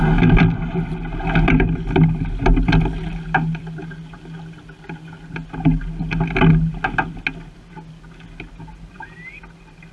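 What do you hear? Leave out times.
A single sculling boat being rowed.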